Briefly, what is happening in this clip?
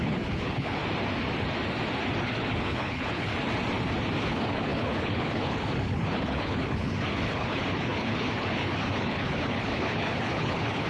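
Torrential rain pouring down in a thunderstorm, a loud steady hiss, with wind buffeting the microphone.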